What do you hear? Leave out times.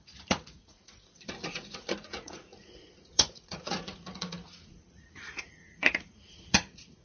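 Balls of dough being handled between bowls, one of them steel.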